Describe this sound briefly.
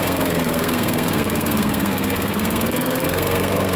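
Small petrol lawn mower engine on a homemade radio-controlled mower, running steadily.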